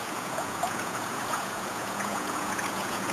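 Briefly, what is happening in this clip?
Steady rush of running water.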